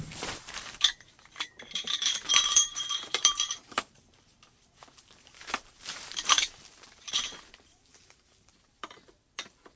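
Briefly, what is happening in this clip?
Metal legs and poles of a folding camp cot being fitted and snapped together: an irregular run of clicks, clinks and knocks.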